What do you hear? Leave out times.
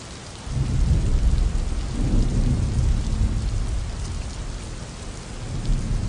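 Steady rain falling.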